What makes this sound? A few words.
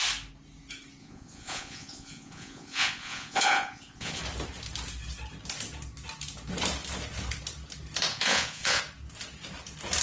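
drill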